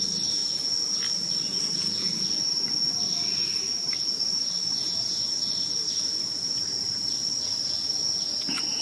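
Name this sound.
insects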